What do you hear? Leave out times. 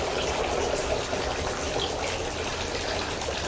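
Water running steadily, an even trickling noise with no breaks.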